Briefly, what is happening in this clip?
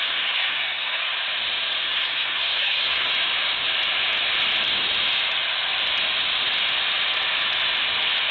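Steam locomotive 29013, a Belgian type 29 2-8-0, standing and venting steam in a loud, steady hiss.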